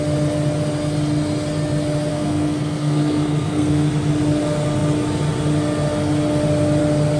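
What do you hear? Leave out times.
Holztek HT-R4F four-head CNC router running, its spindles and dust extraction making a steady hum over a rushing noise.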